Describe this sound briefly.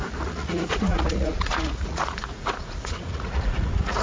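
A dog panting while being walked, with scattered footstep clicks and a few snatches of quiet talk.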